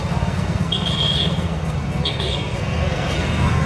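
Steady low rumble of road traffic, with two short high-pitched beeps about one and two seconds in.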